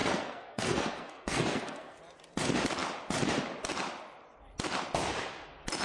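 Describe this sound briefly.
Rapid gunfire.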